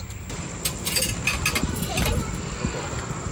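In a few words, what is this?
cutlery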